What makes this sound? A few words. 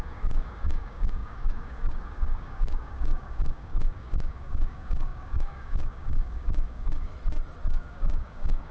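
footsteps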